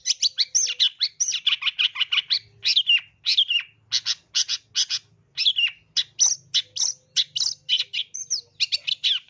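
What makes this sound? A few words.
shrike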